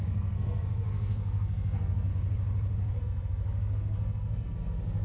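Canal trip boat's inboard diesel engine running steadily at low cruising speed, a deep, even hum with a fast pulse.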